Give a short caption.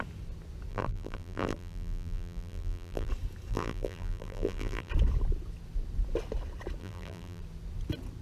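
Boots crunching and scraping on lake ice and loose ice chips, with scattered irregular sharp clicks and crunches.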